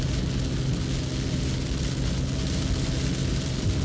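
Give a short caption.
Steady engine and road noise heard inside a car driving in heavy rain, with a hiss of rain and wet tyres over a low engine hum.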